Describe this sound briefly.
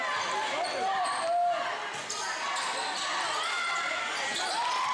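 Gym game sound in a large hall: a basketball being dribbled on the court, short sneaker squeaks, and spectators talking and calling out, all with the hall's echo.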